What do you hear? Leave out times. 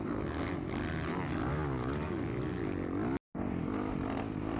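Honda dirt bike engine heard close up from on board, revving up and falling back again and again as the rider shifts through the gears.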